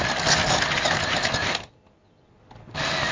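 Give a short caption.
Electric hand mixer running, its beaters working stiff choux pastry dough in a metal saucepan.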